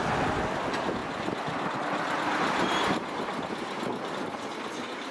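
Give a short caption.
Ichibata Electric Railway 3000 series electric train (ex-Nankai 21000 series) pulling away from the platform.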